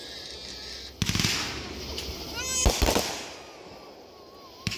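Aerial fireworks bursting overhead: a rapid cluster of crackling reports about a second in, two loud bangs around three seconds, and a single sharp pop near the end.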